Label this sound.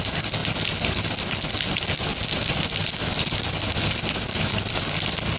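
dripping water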